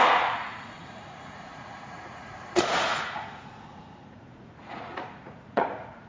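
Air-powered Tippmann Clicker 700 press cycling: a sudden burst of air as the ram fires, a faint steady hiss while it holds, then a second sharp release of air about three seconds later. Lighter knocks and a sharp clack follow near the end as the tray is handled.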